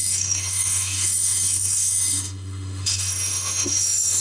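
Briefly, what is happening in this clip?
Bench grinder grinding a flat steel bar: a steady hiss of steel on the abrasive wheel over the motor's hum.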